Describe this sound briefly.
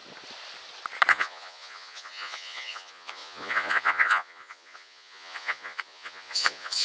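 Bursts of rustling and scraping handling noise with small clicks.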